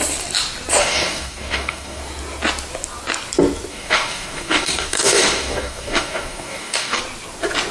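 Close-up eating sounds: chewing, with chopsticks clicking and scraping against a porcelain rice bowl in scattered short clicks, the loudest about five seconds in.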